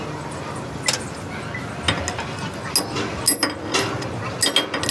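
A steel rod knocking and clinking inside the bore of an excavator front-axle steering knuckle: about half a dozen irregular, sharp metallic taps.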